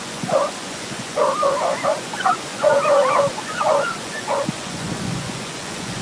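Pack of hounds giving tongue, the cry hounds make when working a scent. A string of short, faint, overlapping yelps and bays comes from about half a second in to near five seconds.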